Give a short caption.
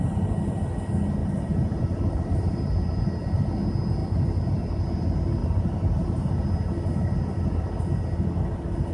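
Helicopter in steady cruising flight, heard from inside the cabin: a constant drone of rotor and engine with a thin high whine over it.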